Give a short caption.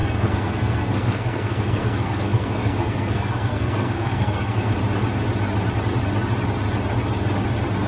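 Bosch front-loading washing machine running, its drum motor giving a steady low hum as the drum turns the laundry.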